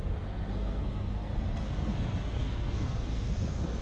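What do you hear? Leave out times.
Steady low rumble of a car driving, road and tyre noise with wind buffeting the dashcam's microphone.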